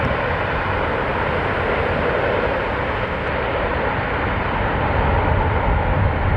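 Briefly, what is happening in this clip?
Boeing C-17 Globemaster III's four Pratt & Whitney F117 turbofan engines running on the ground, a steady rushing jet noise with a low rumble, as the transport backs itself up under reverse thrust.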